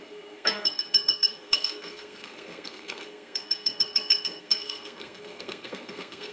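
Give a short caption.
Wire whisk beating a thick yogurt sauce in a bowl, its wires clicking against the side in quick bursts of strokes with pauses between. The bowl rings faintly with each burst.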